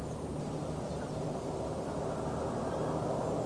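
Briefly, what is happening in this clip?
Outdoor ambience.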